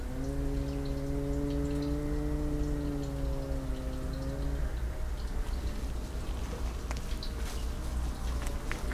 Grožnjan, Croatia - at the edge of the small city
before sundown, winter time, distant trunks sawing, water drippings